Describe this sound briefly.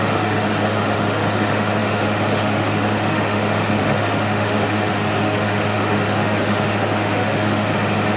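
Steady cabin noise of a Dornier 328 airliner in flight: an even drone of engines and rushing air with a constant low hum.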